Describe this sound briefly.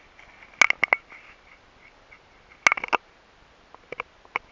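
Sharp clicks and knocks.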